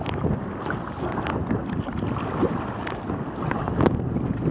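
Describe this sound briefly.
Strong wind buffeting the microphone of a waterproof camera, over water sloshing and splashing around a sea kayak, with a few sharp knocks.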